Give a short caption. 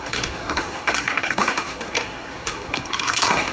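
Stunt scooter and skateboard wheels and decks knocking and clacking on concrete: scattered sharp clicks over a faint rolling noise.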